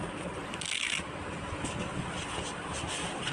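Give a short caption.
Nylon fabric of a new bag rustling and crinkling as it is handled, with zippers being worked open and shut.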